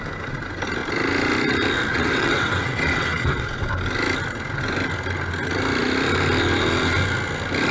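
Honda ATV engine running under way, the revs rising and falling every second or two with the throttle. A couple of sharp knocks sound just after the start.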